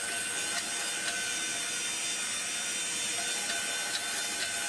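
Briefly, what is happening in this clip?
Reid surface grinder running, its grinding wheel spinning with a steady mechanical whir and a constant high whine.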